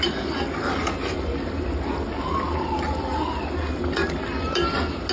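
Fish curry bubbling in a metal pot, with a spoon stirring and clinking against the pot: a click early, another about a second in, and three sharp clinks near the end.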